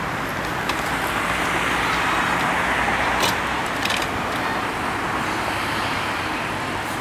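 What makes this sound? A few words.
traffic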